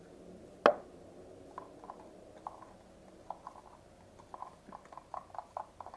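A single sharp knock about half a second in, then a plastic spoon stirring dish soap and salt in a small plastic cup: a run of short, quick clicks and squishes as the mixture thickens into slime.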